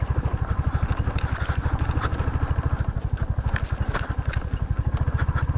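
Royal Enfield Hunter 350's single-cylinder engine running at low revs with a fast, even pulse, the motorcycle ridden over a rough dirt track. A few short sharp knocks come through now and then.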